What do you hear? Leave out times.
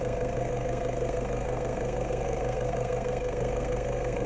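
A vehicle engine running at a steady low speed, with an even hum that does not rise or fall.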